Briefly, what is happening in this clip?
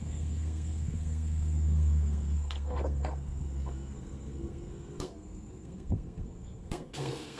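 Power drill boring a hole into a large steel hex nut clamped in a bench vise.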